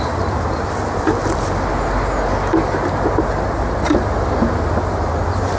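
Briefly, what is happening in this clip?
Honey bees buzzing around a hive in a steady low hum.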